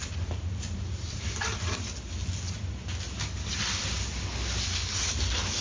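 Soft rustling and brushing of cloth being handled, building up over the second half, with a couple of light clicks earlier on and a faint steady hum underneath.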